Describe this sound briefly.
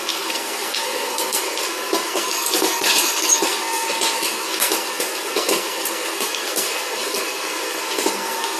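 A dog eating popcorn off a wooden floor, with irregular sharp crunches and clicks, over a steady mechanical hum with a faint high whine.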